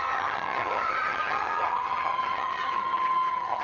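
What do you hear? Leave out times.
An audience cheering and applauding, with many high-pitched shouts held over the clapping.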